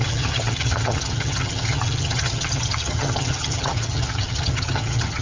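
Rohu fish pieces frying in hot oil in a kadhai: a steady sizzle with many scattered crackling pops as the pieces are lifted out with a slotted steel spoon, over a low steady hum.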